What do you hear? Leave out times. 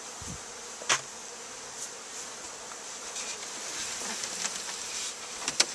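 Honey bees buzzing steadily, a disturbed colony being moved into a top bar hive.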